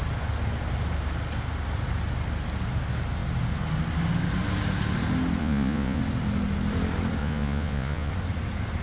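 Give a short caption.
Motorcycle riding through traffic: a steady low road rumble.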